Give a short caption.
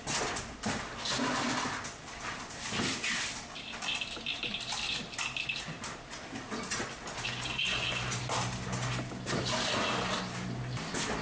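Rustling of a plastic bag and tree branches, with light knocks and clicks, as Christmas ornaments are taken off an artificial tree and packed away.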